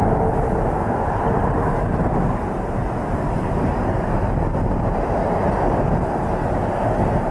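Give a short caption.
Boeing 737-300's CFM56 jet engines running at low taxi power: a steady jet rumble with a faint whine that comes and goes. Gusty wind buffets the microphone.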